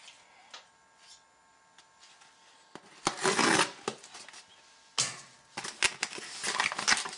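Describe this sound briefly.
Hands handling and opening a cardboard shipping box.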